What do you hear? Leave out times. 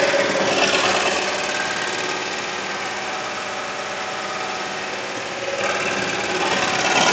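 Melco 16-needle commercial embroidery machine stitching out a patch at speed (about 1100 stitches a minute), faint and steady.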